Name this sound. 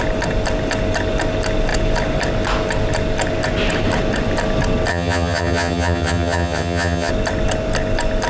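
clock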